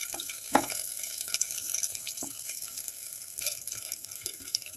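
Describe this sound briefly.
Shallots, garlic, ginger and mint leaves sizzling in hot oil in a steel pot while a plastic spatula stirs them, scraping and tapping against the pan.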